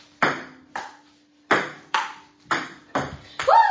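Table tennis rally: a ping pong ball clicking off paddles and the table, about seven hits roughly half a second apart. Near the end a voice calls out briefly, falling in pitch.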